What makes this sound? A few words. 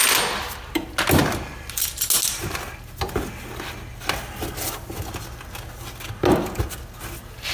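hand tools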